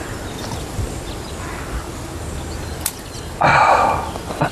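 A single sharp snip about three seconds in as the stem of a small watermelon is cut from the vine with hand snips. A fainter click comes at the start, and a short rustling burst follows just after the cut.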